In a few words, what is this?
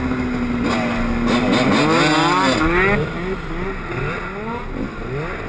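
dirt bike engine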